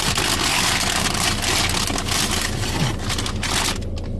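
Paper bag rustling and crinkling in quick irregular bursts as an oliebol is handled in it, stopping about four seconds in.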